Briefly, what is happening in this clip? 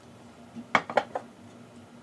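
Scattered light clinks and knocks of dishes and kitchen items being handled.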